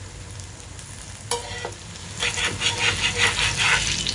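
Millet and sweet potato cutlets sizzling in shallow oil on a tawa. A brief clink comes about a second in. In the second half a spatula scrapes and presses against the pan in a run of quick strokes.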